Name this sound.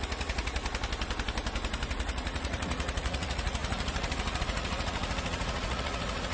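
tractor engine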